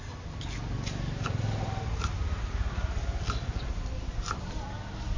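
Kitchen knife slicing a peeled onion on a wooden chopping board: a short, sharp knock each time the blade goes through and hits the board, about half a dozen strokes at uneven spacing.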